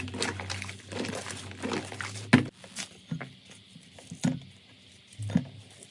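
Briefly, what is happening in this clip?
Hands pressing, poking and stretching slime.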